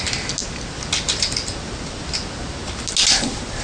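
Computer keyboard being typed on: scattered light key clicks, with a louder cluster of keystrokes a little after three seconds in.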